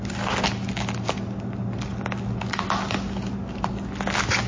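Plastic wrap being peeled off a plastic food tray, crinkling in scattered short crackles that come thickest near the end.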